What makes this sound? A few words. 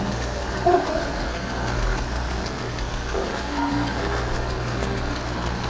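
room tone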